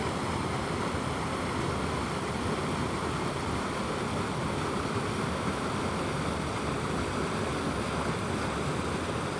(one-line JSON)
{"title": "玉門關, 種瓜坑, Puli Township - sound of the river", "date": "2016-07-27 14:46:00", "description": "The sound of the river\nZoom H2n MS+XY +Spatial audio", "latitude": "23.96", "longitude": "120.89", "altitude": "420", "timezone": "Asia/Taipei"}